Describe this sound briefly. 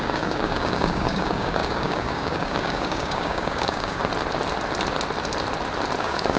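Heavy rain falling steadily on a wet paved lane.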